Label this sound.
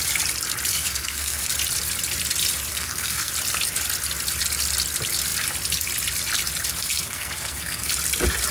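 washing machine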